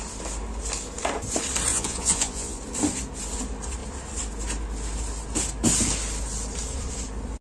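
Paper rustling and crackling as loose sheets and textbook pages are handled and turned, in short clusters over a low steady hum; it cuts off abruptly near the end.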